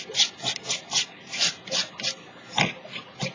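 A paintbrush scrubbing acrylic paint back and forth over strips of masking tape: short dry, scratchy rubbing strokes, about three a second, with a brief pause just before the last second.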